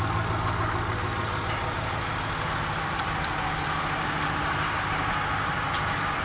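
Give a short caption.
A 2016 Ram 1500's stock 5.7-litre Hemi V8 idling through its dual exhaust with a steady deep growl.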